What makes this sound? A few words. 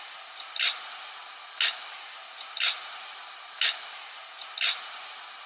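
clock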